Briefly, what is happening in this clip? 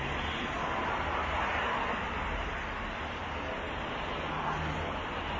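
Steady road traffic on a multi-lane road.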